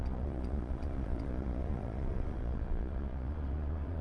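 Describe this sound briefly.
Steady low rumble of road and engine noise from inside a car's cabin at highway speed.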